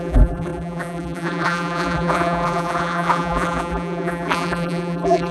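Table tennis ball being struck back and forth in a rally: short, sharp clicks off the rackets and the table, a few of them louder near the start and near the end.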